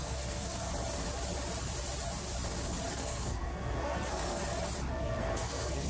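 Spindle sander running with a steady motor hum while a small plywood piece is pressed against the spinning sanding drum to sand a radius into its edge. The sanding hiss is continuous for about four seconds, then stops and starts several times as the piece is lifted off and pressed back.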